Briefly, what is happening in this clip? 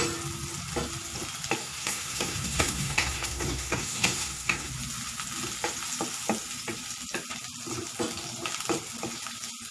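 Sliced ginger sizzling steadily in hot oil in a wok while a wooden spatula stirs it, with frequent short knocks and scrapes of the spatula against the pan. This is the sauté (gisa) stage, the aromatics frying in the oil.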